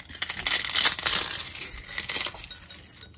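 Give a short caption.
Tortilla chips crumbled by hand over a bowl of soup.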